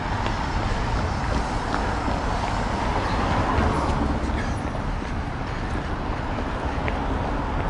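City street traffic noise, steady, with a vehicle going by and swelling about three to four seconds in.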